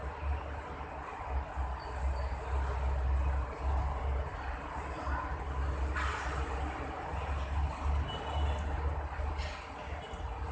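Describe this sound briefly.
Steady low mechanical rumble and hum with a constant thin high whine, with a few faint clicks as cables are handled.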